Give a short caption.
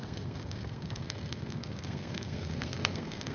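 Wood campfire burning, with a steady hiss and irregular sharp crackles and pops from the logs.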